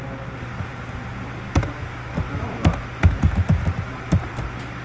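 Typing on a computer keyboard: about ten separate keystrokes at an uneven pace, coming fastest in a quick run around the middle.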